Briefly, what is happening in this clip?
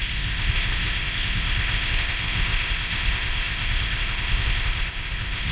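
Nissan Skyline ER34 driving along a road, heard from a camera mounted on the outside of the car: a steady engine note under loud rushing wind and road noise.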